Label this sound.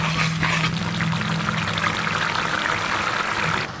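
frying food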